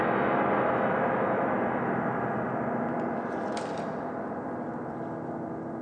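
One loud struck chord from a piano, violin and percussion trio rings on and dies away slowly, many pitches sounding together. Two faint clicks come near the end.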